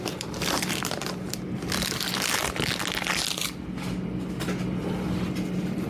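Shiny foil wrapper of a trading-card pack crinkling and crackling as it is torn open and pulled off the cards. The crinkling stops after about three and a half seconds, leaving a low steady hum.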